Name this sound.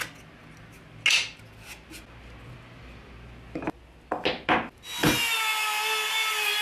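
router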